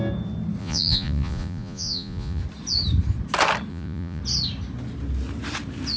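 A small bird calling about five times, each a short, high, falling chirp, with a single sharp clack about halfway through as plastic toys are handled in a basket.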